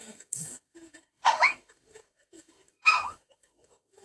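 A dog barking, with two loud barks about a second and a half apart.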